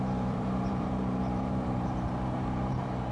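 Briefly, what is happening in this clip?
A steady engine drone at an unchanging pitch.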